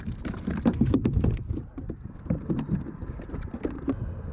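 Small striped bass flopping and slapping on the plastic deck of a Hobie kayak: a run of irregular knocks and taps, thickest about a second in.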